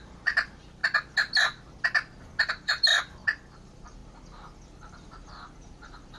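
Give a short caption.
A caged young male red-legged partridge, kept as a hunting decoy, calling.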